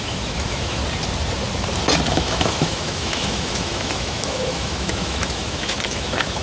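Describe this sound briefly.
A steady faint outdoor hiss with a few sharp clicks and rattles of handling.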